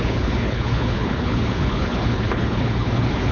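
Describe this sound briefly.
Steady ventilation-fan noise filling a commercial kitchen.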